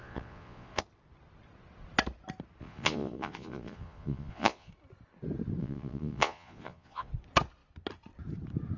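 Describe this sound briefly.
Hatchet chopping kindling: a series of sharp, irregularly spaced chops as the blade strikes and splits a short board stood on end on a stump chopping block, with the wood cracking apart.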